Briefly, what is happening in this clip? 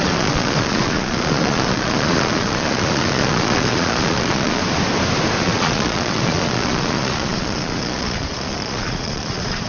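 A fast-flowing river rushing loudly and steadily, running high and swift after a night of heavy rain.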